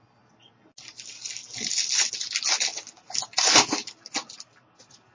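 A trading card pack wrapper being torn open and crinkled by hand, a dense crackling rustle that builds about a second in and fades out near the end.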